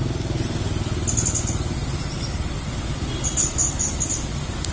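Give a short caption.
Mercedes-Benz coach's diesel engine running low and steady as the bus moves off slowly.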